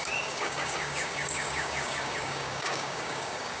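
A bird singing a quick trill of about ten short descending notes, then a single sharp click or knock near three seconds in.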